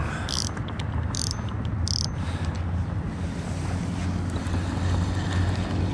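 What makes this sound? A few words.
fishing reel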